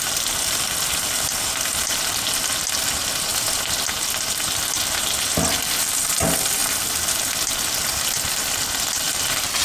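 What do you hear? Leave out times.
Pork belly and kimchi sizzling in a steel frying pan on a wood stove.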